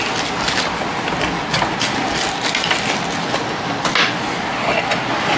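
A few scattered, irregular clicks of a hand ratchet and small metal bolts being handled as Torx Plus bolts are taken out of a grille bracket, over a steady low hiss.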